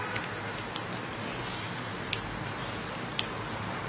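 Knitting needles clicking lightly now and then as purl stitches are worked, a few separate ticks over a steady low hum and hiss.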